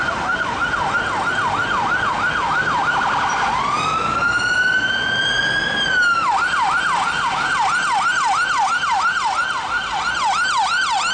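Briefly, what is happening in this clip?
Emergency vehicle siren over road traffic.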